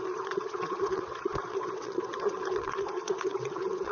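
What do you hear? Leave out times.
Underwater sound picked up by a submerged camera.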